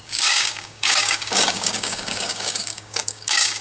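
Cooked, dried oyster shells being cracked and crunched apart by hand over a metal pot: several sharp cracks, the loudest about half a second in and another near the end.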